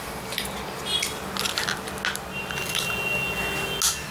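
Cooked mud crab claw shell cracking as it is bitten and crunched between the teeth: a handful of sharp cracks, the loudest about four seconds in.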